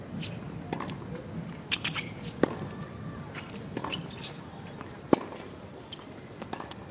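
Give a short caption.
Tennis rally on a hard court.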